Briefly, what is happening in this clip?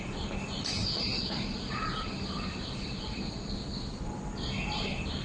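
Chalk on a blackboard as tally marks are drawn.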